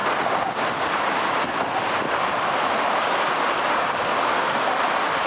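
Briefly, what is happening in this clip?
German ICE high-speed train passing close at speed: a steady, loud rush of wheels on rails and air along the carriages.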